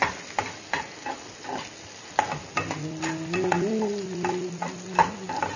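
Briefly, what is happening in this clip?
Sliced onions frying in oil in a pan on a gas stove: a steady sizzle.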